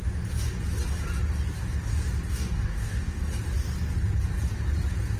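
Steady low rumble of a large hall's room tone, with no voices.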